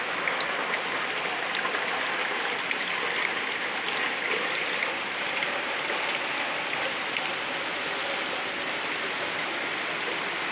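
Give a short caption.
Heavy rain falling steadily on leaves and vegetation.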